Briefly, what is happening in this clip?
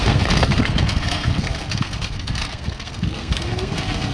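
Wind buffeting the microphone and tyre noise on asphalt from a bicycle riding along, with a few small clicks and rattles.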